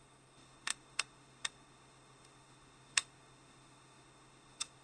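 A screwdriver tightening a laptop CPU heatsink's retaining screw: five short, sharp clicks spread over a few seconds, the fourth the loudest, over a steady low hum.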